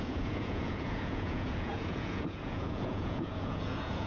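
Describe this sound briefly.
BR Class 33 diesel locomotive, with its Sulzer eight-cylinder engine, running past.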